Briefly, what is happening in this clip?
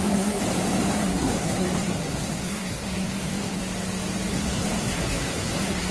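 Water jetting from a burst water main and spraying onto passing cars: a steady rushing hiss. A steady low engine hum from traffic idling and driving through the spray runs underneath.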